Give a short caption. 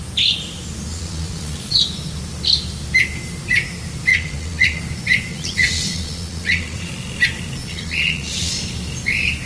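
Small songbirds chirping.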